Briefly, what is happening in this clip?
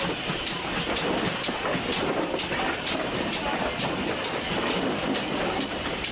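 GWR 4200 Class 2-8-0T tank locomotive working uphill.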